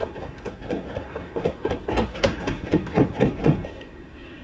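Small spatula scraping and tapping in a cake pan as a creamy topping is spread over a cake, in quick uneven strokes that stop about four seconds in.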